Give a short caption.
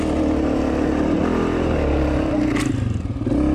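Dirt bike engine running close up, revving up and down in pitch as the bike is ridden along a rough trail.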